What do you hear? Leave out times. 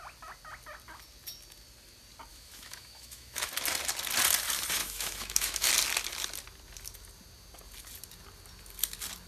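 Guinea pig wheeking: a rapid string of short, high squeaking calls, the begging call given when food is offered.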